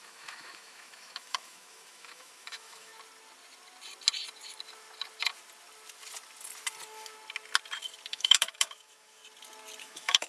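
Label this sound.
workshop handling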